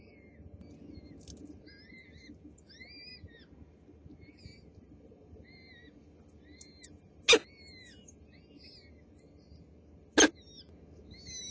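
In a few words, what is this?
falcon chick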